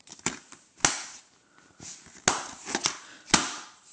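Plastic DVD case being handled and snapped shut: a run of about five sharp plastic clicks, the loudest about three and a half seconds in.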